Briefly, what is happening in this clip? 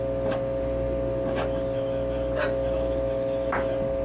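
1940 Zenith 10S464 tube radio's speaker giving a steady hum while the set is brought up slowly on a Variac at about 100 volts. Scattered sharp clicks come as the band switch and tuning controls are worked.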